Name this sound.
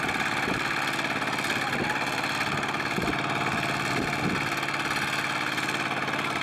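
tractor engine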